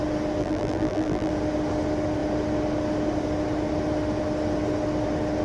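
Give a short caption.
A Mercedes-Benz O405 N2 city bus's rear-mounted engine idling steadily, with a constant droning hum over the engine rumble.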